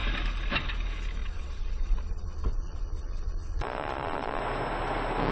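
Car on the road heard from inside: a steady low engine and road rumble with a few faint knocks. The sound changes abruptly about four seconds in.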